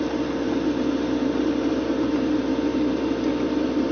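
Extractor fan running, a steady whooshing hum with a faint constant tone in it.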